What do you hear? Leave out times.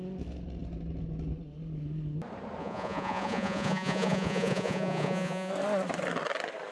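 Ford Fiesta RS WRC rally car's turbocharged 1.6-litre four-cylinder engine revving hard, its pitch climbing and dropping again and again through gear changes as the car passes on tarmac, over several separate passes.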